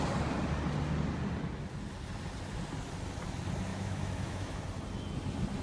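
Steady low rumble and hiss of a moving car, heard from inside the cabin, a little louder in the first second or two.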